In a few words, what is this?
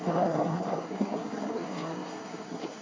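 thunderstorm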